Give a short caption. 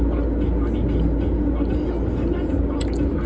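Steady low rumble in a parked car's cabin, with a few faint clicks of a plastic spoon against a paper soup cup.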